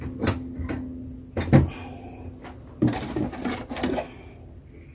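Metallic clicks and knocks from working a pedal onto a bicycle crank arm by hand and tool: a few sharp clicks in the first two seconds, then a burst of rattling knocks about three seconds in.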